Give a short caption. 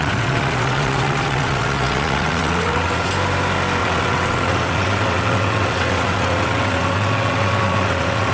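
Tractor's diesel engine running steadily while pulling a tine cultivator through the soil.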